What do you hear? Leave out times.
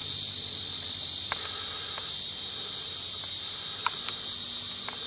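Steady, dense high-pitched drone of a chorus of insects such as crickets, with a few faint clicks.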